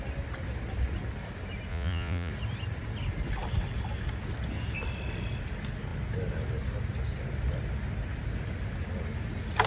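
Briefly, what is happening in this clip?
Small birds chirp now and then over a steady low outdoor rumble.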